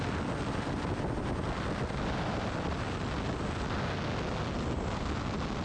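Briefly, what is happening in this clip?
Loud, steady rush of wind over the microphone, with a motorcycle's engine running underneath: a Kawasaki Ninja ZX-10R inline-four being ridden.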